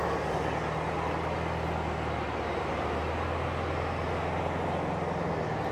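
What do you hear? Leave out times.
Steady drone of potash mill machinery: a constant hiss over a few low hums that shift slightly.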